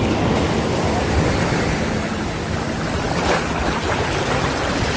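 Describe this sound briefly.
Sea water sloshing and small waves washing around, with wind on the microphone.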